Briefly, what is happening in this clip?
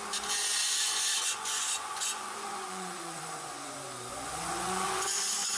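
Small handheld rotary tool running, its thin bit grinding against the steel inside a chainsaw muffler to knock off welding spatter balls.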